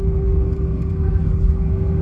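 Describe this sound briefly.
Cabin noise of an Airbus A319 rolling slowly off the runway just after landing: a steady low rumble from the engines and the wheels on the pavement, with a steady hum running through it and a few faint clicks.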